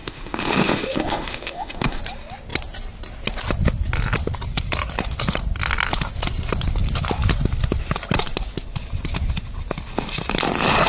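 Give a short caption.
Ice skates gliding and scraping over clear lake ice.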